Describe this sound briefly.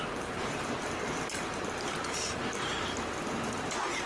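Close-miked wet chewing and mouth sounds of someone eating marinated pork ribs, with scattered sharp clicks and taps of chopsticks against a plastic takeout tray.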